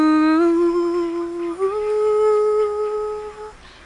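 A woman humming the closing notes unaccompanied: three long held notes, each a little higher than the last, the last one stopping shortly before the end.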